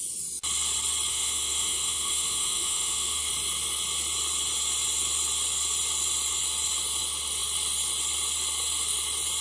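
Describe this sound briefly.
Gas brazing torch flame hissing steadily as it heats a copper pipe joint on a refrigerator compressor.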